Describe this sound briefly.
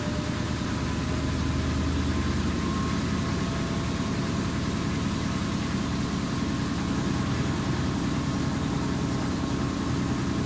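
Arçelik front-loading washing machine running mid-cycle: a steady low hum from the drum and motor, with a thin motor whine whose pitch drifts slowly upward.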